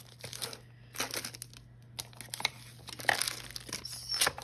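Packaging crinkling and rustling as it is handled, in short, uneven crackles, with a couple of sharper ones in the second half.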